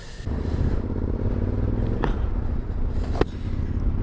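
Motorcycle engine running at cruising speed with steady low wind rumble on the microphone. Two short clicks come about two seconds and three and a half seconds in.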